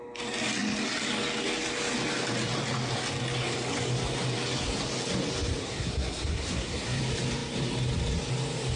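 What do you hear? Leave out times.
Johnny Lightning Thunder Jet H.O. scale slot car running laps on a plastic track: a steady electric-motor whir and buzz.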